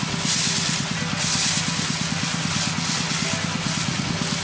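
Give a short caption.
A small engine idling steadily with a fast, even pulse. A clear plastic bag rustles briefly a few times over it.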